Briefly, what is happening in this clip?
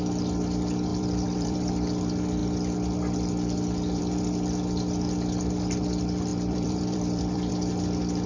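Air-driven sponge filters bubbling steadily in an aquarium tub, with fine crackling of bursting bubbles over the steady low hum of the air pump.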